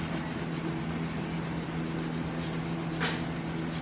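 A steady machine hum under a haze of noise, with a brief hiss about three seconds in.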